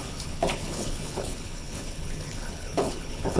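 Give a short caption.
A wooden spatula stirring chicken pieces in sauce in a metal pot. It makes irregular scrapes and knocks against the pot.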